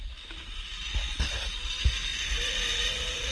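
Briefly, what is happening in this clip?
Zip-line trolley pulleys rolling along the steel cable.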